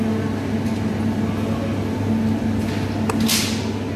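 Steady low hum of supermarket refrigerated meat cases and air conditioning. A click and a short swish come about three and a half seconds in.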